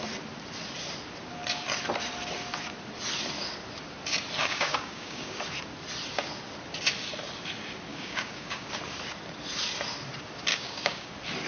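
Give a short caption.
Paper rustling as the pages of a large photo book are turned by hand, spread after spread: irregular short swishes of pages sliding and flipping, with fingers brushing across the paper.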